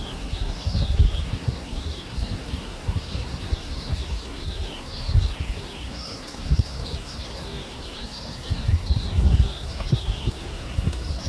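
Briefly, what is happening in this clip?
Birds singing continuously over open farmland.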